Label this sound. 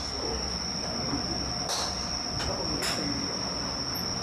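golf drive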